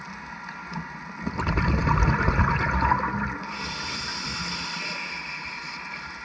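Scuba diver's exhaled breath bubbling out of the regulator for about two seconds, followed by the softer hiss of the next breath drawn through the regulator, heard underwater.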